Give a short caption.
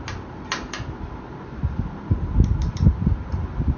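Scattered sharp clicks and taps of kitchen utensils on dishes, over a steady fan-like hum.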